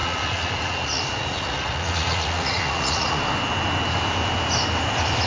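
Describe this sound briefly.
Meter-gauge diesel locomotive approaching slowly at the head of a commuter train.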